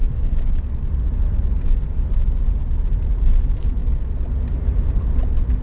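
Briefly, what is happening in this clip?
Classic car's engine and road noise heard inside the moving cabin: a heavy, steady low rumble.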